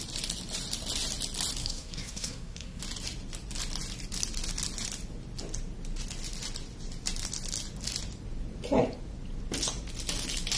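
Small plastic bags of diamond painting drills crinkling and rustling as they are handled, a run of light crackles.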